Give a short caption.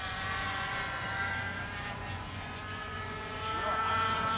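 NGH 9cc two-stroke gasoline engine of a model airplane in flight, a steady buzzing drone from its 11x7 propeller.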